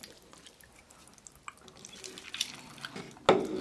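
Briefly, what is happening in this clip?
Close-miked wet eating sounds: chewing and slurping of jjapagetti noodles and sauced fried chicken, with chopsticks clicking against plates.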